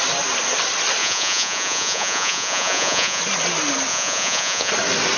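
Water splashing as people scrub and throw water over elephants bathing in a shallow river, over the steady rush of the flowing stream.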